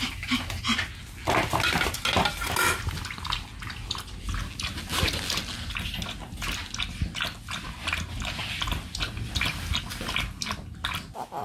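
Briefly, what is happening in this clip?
Small Pomeranian lapping water from a stainless-steel bowl, a quick run of small wet clicks.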